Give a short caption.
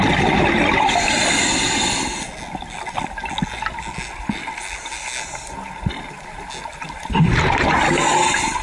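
Underwater sound of a scuba diver breathing through a regulator.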